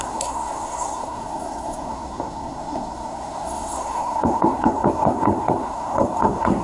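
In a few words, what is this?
window knock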